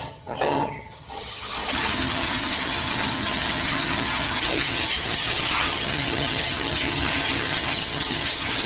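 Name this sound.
water tap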